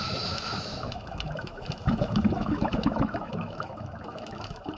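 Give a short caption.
Scuba diver breathing through a regulator underwater.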